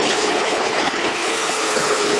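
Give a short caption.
Stock car racing engines running at speed on a short oval, loud and continuous, their pitch wavering up and down as the cars go through the turns and down the straights.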